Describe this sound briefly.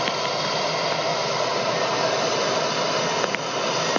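Airbus A319 corporate jet's twin turbofan engines on final approach to landing.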